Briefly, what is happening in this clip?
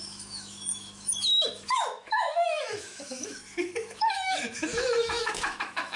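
Dog whining and yipping in a string of short, high cries that each fall in pitch, repeated several times.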